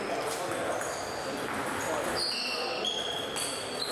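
Table tennis balls clicking on tables and bats in a large hall, over a steady background murmur of voices, with several short high squeaks from about a second in.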